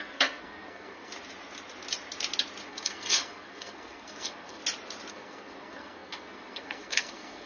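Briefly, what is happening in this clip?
Whole spices, a cinnamon stick and bay leaves, dropped into hot oil in a steel kadai. Scattered sharp crackles and clicks sound as the spices hit the oil.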